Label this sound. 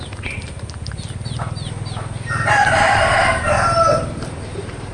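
rooster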